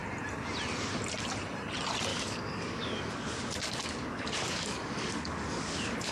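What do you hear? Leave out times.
Flat-bottomed rowboat being rowed: oars dipping and dripping, water lapping and sloshing at the hull, with scattered irregular clicks and knocks.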